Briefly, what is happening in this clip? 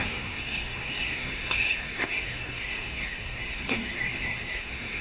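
Newport Vessels 36 lb thrust electric trolling motor spinning up in a water-filled barrel.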